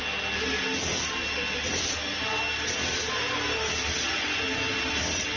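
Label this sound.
demolition hammer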